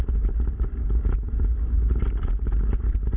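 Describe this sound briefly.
Mountain bike ridden fast along a leaf-covered dirt trail: tyres rolling over dry leaves and bumps, with many small clicks and rattles from the bike, under a constant low rumble of wind on the camera's microphone.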